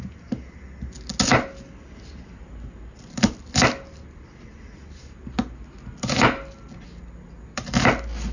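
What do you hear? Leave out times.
Chef's knife cutting a raw onion on a bamboo cutting board.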